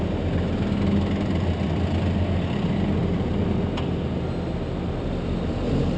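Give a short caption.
Ready-mix concrete truck's diesel engine running steadily while it discharges concrete down its chute, a constant low hum.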